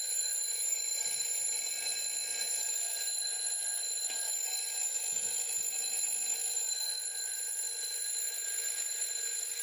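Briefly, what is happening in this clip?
Vintage German PETER double-bell mechanical alarm clock ringing: the hammer rattles rapidly between the two chrome bells in a loud, continuous ring.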